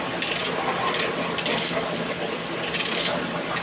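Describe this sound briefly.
Knife slicing a red onion thinly on a chopping board.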